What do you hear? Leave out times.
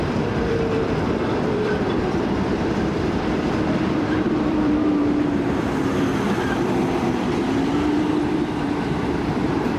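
Freight train cars rolling past steadily on the rails.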